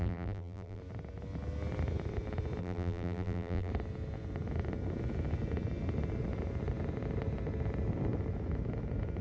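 Genuine Roughhouse 50cc two-stroke scooter engine running under way. Its note climbs about half a second in, then holds steady, under heavy wind rumble on the microphone.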